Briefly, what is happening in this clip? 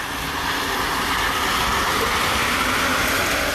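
Ride noise heard from inside a Solaris Trollino 18 trolleybus in motion: a steady rumble and hiss of the electric drive and the tyres that swells and fades with speed.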